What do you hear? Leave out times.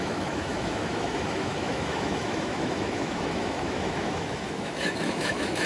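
Mountain stream running steadily.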